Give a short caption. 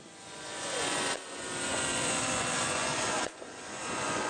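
Radio-controlled model warplanes' engines droning overhead, their pitch rising and falling as they pass, with one long falling sweep in a dive. Sharp pyrotechnic bangs go off through it.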